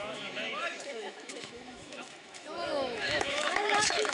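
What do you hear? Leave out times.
Distant voices of players and spectators calling out across an outdoor football pitch, fairly faint, growing louder a few times later on.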